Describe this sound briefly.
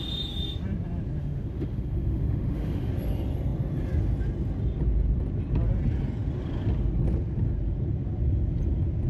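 Steady low rumble of heavy highway traffic, truck engines and tyres.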